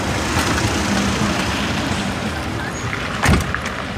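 Steady car engine hum, then a single loud thump about three and a half seconds in as an SUV's tailgate is shut, with a small click just after.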